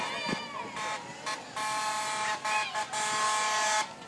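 Vehicle horn sounding in a few short blasts, then held in one long steady blast that runs for about two seconds near the end.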